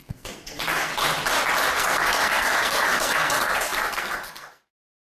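Audience applauding, the clapping building up about half a second in and cutting off suddenly near the end.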